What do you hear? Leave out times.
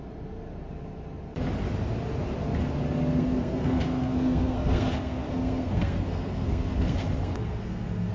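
City bus engine running and road noise heard from inside the bus cabin, a steady low rumble.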